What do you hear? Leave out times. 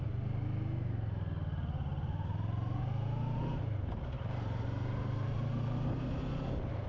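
A motor running steadily with a low drone.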